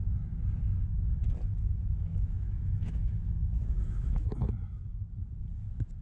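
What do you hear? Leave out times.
A steady low rumble of wind on the microphone, with a few scattered crunching clicks of footsteps on gravel track ballast.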